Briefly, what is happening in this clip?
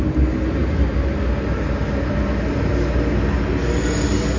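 Steady low hum inside an MTR M-Train car.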